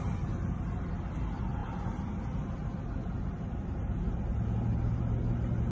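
Road and engine noise heard inside a car cabin at highway speed: a steady low rumble, joined about four and a half seconds in by a steady low hum.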